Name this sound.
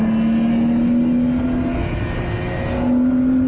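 race car engine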